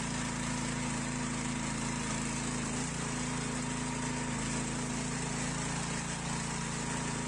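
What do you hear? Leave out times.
Small engine of a Kaan garden tiller running steadily after its tine-axle repair.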